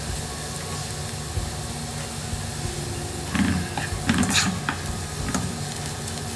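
Chopped garlic frying in hot oil in a pot, a steady sizzle as it browns. About three seconds in, a spatula stirs it with a few scrapes and knocks against the pot.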